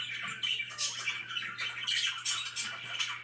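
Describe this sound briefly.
Budgerigars chirping and chattering without a break, a busy stream of short squawks and warbles with quick clicks.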